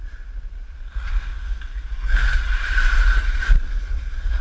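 Skis sliding and scraping over snow, a hiss that swells about a second in and is loudest for over a second around the middle, with a constant low rumble of wind on the microphone.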